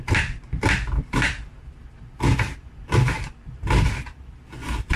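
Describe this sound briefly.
Kitchen knife chopping red peppers and onion on a wooden cutting board: quick runs of sharp knocks of the blade on the board, with short pauses between runs.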